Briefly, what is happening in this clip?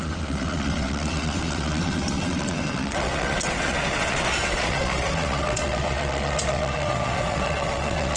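EMD SD9 diesel locomotive, a 16-cylinder two-stroke EMD 567, running under load as it hauls a freight train past, with a deep low engine rumble and the cars rolling over the rails.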